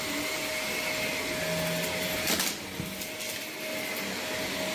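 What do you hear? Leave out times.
Stick vacuum cleaner running on carpet: a steady motor whine over the rush of air, as the head is pushed back and forth.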